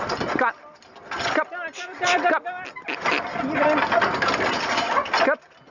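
A driver's short voice calls to a driving pony, over the rattle of a light metal marathon carriage as it is driven through an obstacle.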